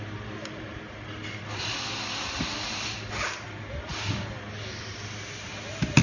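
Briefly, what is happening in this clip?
Pneumatic stapler being worked on with pliers at its valve: metal clicks and clacks.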